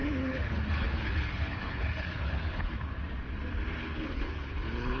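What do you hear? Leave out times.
Two-stroke motocross engine, a 1985 Honda CR250R single-cylinder 250, running hard under racing load. Its pitch climbs and drops back again and again as the rider works the throttle and gears, over a steady loud roar.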